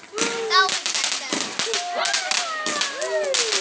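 Fireworks going off: many sharp crackling pops in quick, irregular succession, starting about a second in.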